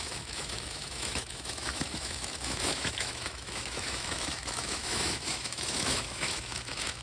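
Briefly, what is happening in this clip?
Thin clear plastic bag crinkling and rustling as hands open it and pull a wiring pigtail out, a continuous run of small crackles.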